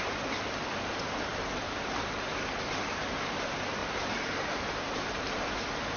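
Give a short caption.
Steady light rain: an even hiss of rainfall with scattered individual drops ticking on a hard surface.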